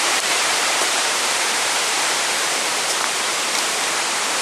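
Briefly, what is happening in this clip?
Steady, even rushing noise, like running water from a stream or small waterfall, unchanging throughout.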